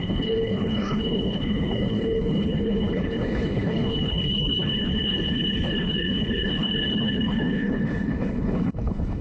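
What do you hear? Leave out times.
Passenger train running on curved track, heard from aboard a coach: a steady rumble of wheels on rails.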